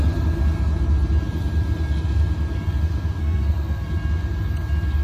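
Steady low rumble of BNSF GE diesel-electric freight locomotives running as they approach, leading a loaded coal train.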